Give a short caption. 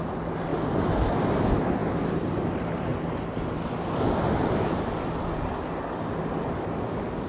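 Sea waves breaking and washing over a rocky shoreline.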